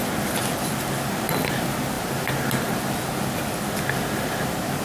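A few light clicks of small metal carburetor parts and tools being handled: two pairs of clicks about a second apart, then a fainter single one.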